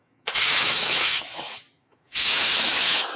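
Compressed-air blow gun fired in two blasts of hiss, each about a second long, into the seam between a cured Ultracal mold half and its plug to pop the mold half free.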